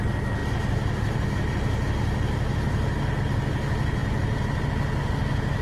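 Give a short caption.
Caterpillar 3406B inline-six diesel in a truck.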